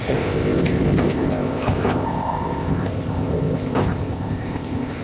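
Steady low rumble inside a passenger train carriage, with a short click about four seconds in.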